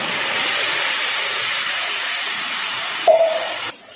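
Hot oil and fried onions sizzling steadily as boiled green peas and their cooking water are poured into the pot. About three seconds in comes a single ringing metal knock, and the sizzle cuts off just before the end.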